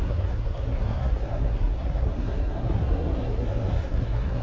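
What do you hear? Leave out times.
Wind buffeting the microphone of a camera on a moving bicycle, a steady low rumble, with faint voices of passers-by now and then.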